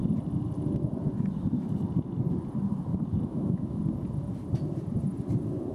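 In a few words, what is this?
wind noise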